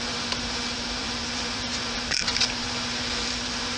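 A steady low hum, with one sharp knock about halfway through and a few faint ticks, as hands pack potting soil around a seedling in a plastic bucket.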